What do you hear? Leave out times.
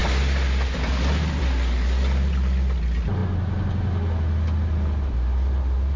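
Off-road Jeep's engine running under load as it crawls through mud and over a rocky washed-out trail.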